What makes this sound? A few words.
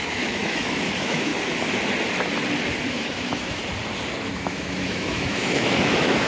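ocean waves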